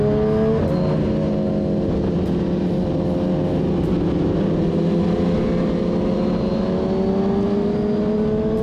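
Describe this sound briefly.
Motorcycle engines running steadily on the move, with a low rumble underneath.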